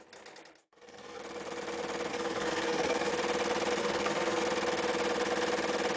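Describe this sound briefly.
Reads Z233 electric sewing machine running steadily, sewing a zigzag stitch through dark fabric.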